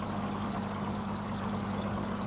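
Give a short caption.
Gyrocopter engine and pusher propeller running steadily while taxiing on grass.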